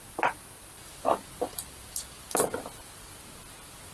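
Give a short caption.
Silicone pop-it bubbles pressed in one at a time by a finger, each giving a sharp pop. The pops come in short runs of three to six with pauses between.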